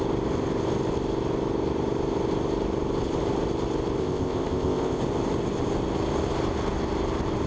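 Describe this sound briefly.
Motor vehicle cruising at a steady speed: an even engine drone mixed with continuous road and wind noise.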